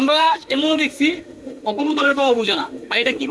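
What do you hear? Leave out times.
Domestic pigeons cooing steadily under men's conversation.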